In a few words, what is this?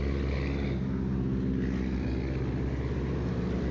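truck engine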